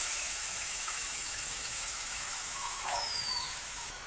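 Water poured from a cup into a hot frying pan of fried masala paste, a steady hiss that eases off and drops away about four seconds in.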